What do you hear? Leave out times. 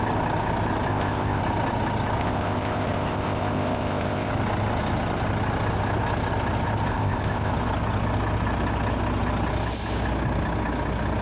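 Volvo FH12 480 tractor unit's 12-litre straight-six diesel idling steadily.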